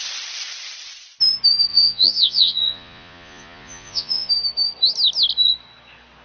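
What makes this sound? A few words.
sandpiper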